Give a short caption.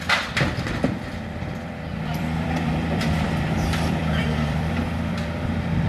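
Volvo demolition excavator's diesel engine running.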